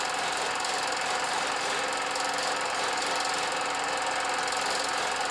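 A steady, rapid mechanical clatter over a constant hiss, with a faint steady hum underneath.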